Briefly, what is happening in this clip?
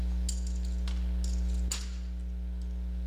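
Irregular sharp clacks and knocks of drill rifles being spun, caught, slapped and grounded by a rifle drill team, over a loud steady electrical hum.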